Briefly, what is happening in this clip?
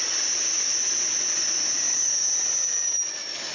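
Amtrak Auto Train passing at speed.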